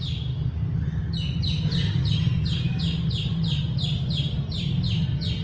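A lone chick peeping: short falling peeps repeated about three times a second, starting after a short pause, over a steady low hum. This is the persistent calling of a chick left on its own.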